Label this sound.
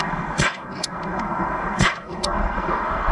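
rifle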